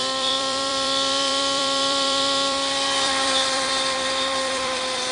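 Ambrogio L50 robotic lawn mower running as it drives and mows: a steady electric-motor whine with a hiss above it.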